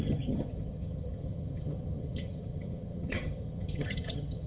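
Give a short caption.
Close-miked mouth sounds of eating fried chicken: chewing, lip smacks and small wet clicks over a steady low hum.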